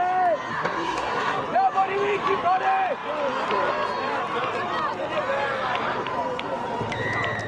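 Several voices of rugby players and onlookers shouting and calling across an open field, in short overlapping shouts. Near the end a steady high tone comes in and holds for about a second.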